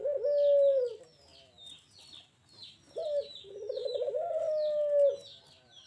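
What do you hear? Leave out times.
Ringed turtle dove (Barbary dove) cooing over and over.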